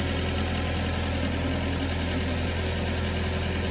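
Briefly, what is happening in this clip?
John Deere CT322 compact track loader's diesel engine running steadily as the machine drives on its tracks and raises its lift arms.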